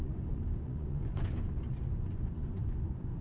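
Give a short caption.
Steady low rumble of a car driving at road speed: engine and tyre noise on the road surface.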